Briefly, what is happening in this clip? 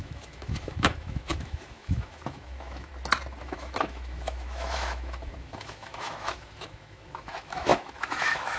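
Cardboard hair-clipper box being handled, with a run of taps and knocks.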